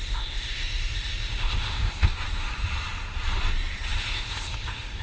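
A low steady rumble on the microphone, with faint scuffs and small clicks of rope and shoes against sandstone as a canyoneer lowers down the slot.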